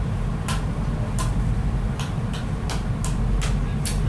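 Sharp, short clicks, about eight of them at uneven intervals, over a low steady hum; the loudest comes near the end.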